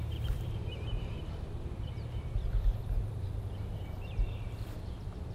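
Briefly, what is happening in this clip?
Scattered small bird chirps over a steady low rumble, with a few soft low thumps.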